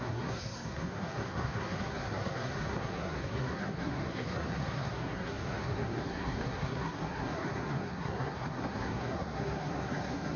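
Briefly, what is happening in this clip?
Freight cars of a manifest train rolling past close by: a steady, loud rumble of steel wheels on rail with clickety-clack over the joints, and wheel squeal at times.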